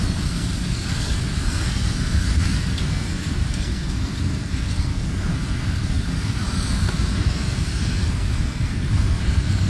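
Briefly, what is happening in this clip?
Steady low mechanical rumble.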